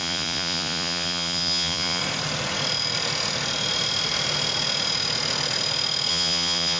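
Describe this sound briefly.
Ford 4.2-litre OHV V6 idling steadily, heard up close with the hood open, with a thin high-pitched whine that fades in and out.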